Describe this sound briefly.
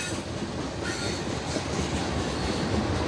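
Freight cars of a mixed freight train rolling past steadily, with the wheels running over the rails and a faint wheel squeal at times.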